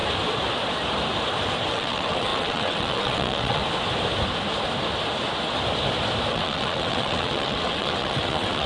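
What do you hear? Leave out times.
Steady rushing of flowing river water.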